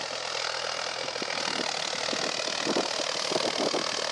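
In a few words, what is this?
tractor engine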